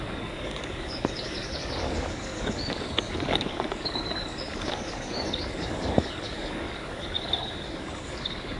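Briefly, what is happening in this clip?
Small birds chirping and trilling in short repeated phrases over a steady low rumble of wind on the microphone, with a few sharp knocks and rustles from tackle being handled.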